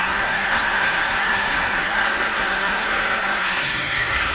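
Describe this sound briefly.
BigM KC23 (Maruyama) 23 cc two-stroke brush-cutter engine idling.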